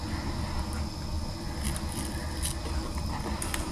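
Person chewing a mouthful of Subway sub sandwich, with scattered soft, wet mouth clicks over a steady low hum.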